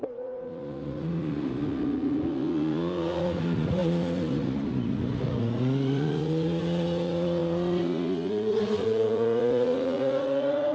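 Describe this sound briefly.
PGM V8 motorcycle's 2-litre V8, built from two Yamaha R1 engines, revving under acceleration.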